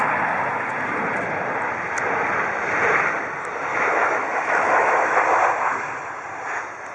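Jet engines of a Boeing 737-700 airliner passing low on final approach and flare: a loud steady rush of jet noise that swells in the middle as the aircraft goes by and eases near the end.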